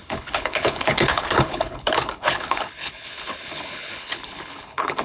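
Fingers picking and prying at a stiff cardboard advent calendar door that is hard to open: a run of small clicks and scratches, densest in the first two and a half seconds, with a few more near the end.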